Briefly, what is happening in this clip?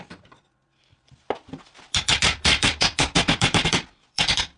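Metalworking sounds.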